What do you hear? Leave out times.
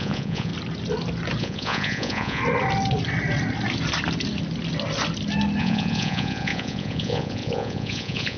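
Water running steadily from a garden hose onto a motorcycle as it is washed.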